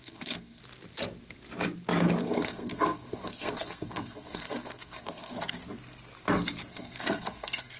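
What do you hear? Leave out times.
Glossy slime being squeezed and kneaded by hand, giving irregular sticky clicks and small air-bubble pops.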